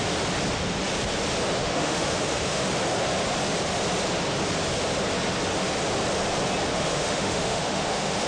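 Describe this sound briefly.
Hurricane-force wind buffeting the camera microphone: a loud, steady rush of wind noise mixed with the storm's surf, unbroken throughout.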